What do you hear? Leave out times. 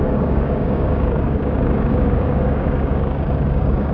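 Jet noise from a Boeing 787-8 Dreamliner's two GEnx-1B turbofans at takeoff-climb thrust as the airliner passes overhead and climbs away.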